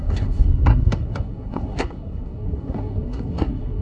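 About ten irregular light clicks and knocks as a speed square is set on a board and a circular saw's base plate is slid up against it to line up a cut, over a steady low rumble. The saw is not yet running.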